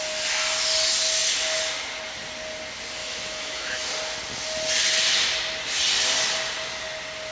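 A steady mid-pitched hum with hissing swells that come and go, the loudest around five seconds in.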